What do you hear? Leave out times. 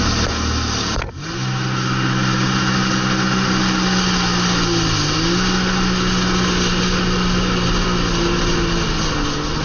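Jet ski engine running at low speed.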